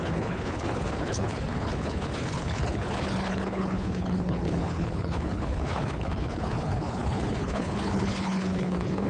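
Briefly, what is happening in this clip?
Ford F-250 pickup engine revving as the truck spins donuts in snow.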